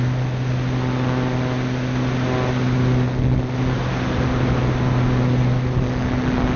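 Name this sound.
electric motor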